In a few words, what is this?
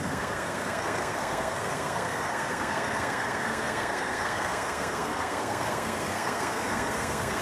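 train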